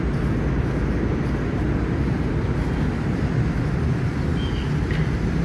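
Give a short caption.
Steady low outdoor rumble with no clear single source.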